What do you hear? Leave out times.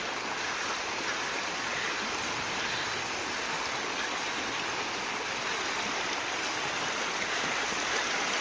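Fast-flowing river rushing over shallow riffles, a steady, even rush of water.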